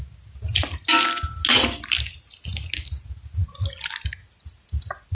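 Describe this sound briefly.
A ladle scooping curry out of a metal wok into a bowl: short scrapes and clinks against the wok and wet splashes of the soup being poured, coming one at a time with pauses between them.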